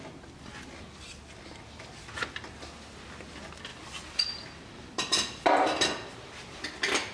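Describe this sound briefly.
Metal hand tools clanking and clicking on a tight transfer-case drain plug as it is worked loose with a wrench and socket, irregular sharp knocks, some ringing briefly like struck metal.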